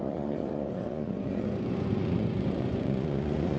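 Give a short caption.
Several racing ATV (quad) engines running hard together, their pitch rising and falling as they rev up and ease off.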